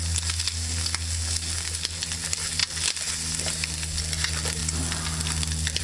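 Chopped bacon sizzling and crackling in a small steel camp pot over an alcohol burner, stirred and turned with a spatula, over a steady low hum.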